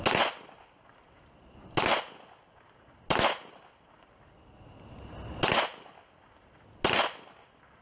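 Six shots from a semi-automatic pistol, fired one at a time at a slow, aimed pace, roughly one and a half to two and a half seconds apart.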